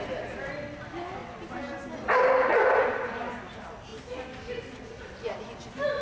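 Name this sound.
dog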